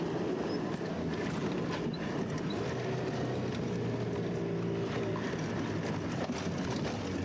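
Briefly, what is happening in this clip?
Alfa Romeo Alfasud's flat-four engine heard from inside the cabin, revving hard under load as the car is driven fast over sand. The engine note climbs and drops with the gear changes, over a constant rush of tyre and road noise and occasional knocks from the bodywork.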